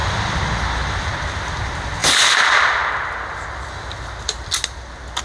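A single shot from a Keystone Crickett single-shot bolt-action .22 LR rifle: one sharp crack a little over two seconds in, with a short echo trailing off. A few light clicks follow about two seconds later.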